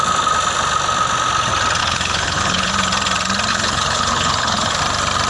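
Massey Ferguson 240 tractor's three-cylinder diesel engine running steadily under load as it pulls a fully loaded trolley through soft soil, with a steady high whine over the engine sound.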